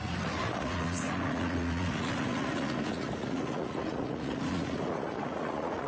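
Safari vehicle's engine running as it drives, its pitch wavering up and down, with wind noise on the microphone.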